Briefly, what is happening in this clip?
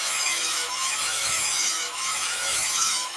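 Angle grinder with an abrasive disc grinding a steel knife blade, throwing sparks; the motor's whine wavers as the disc bites and eases off.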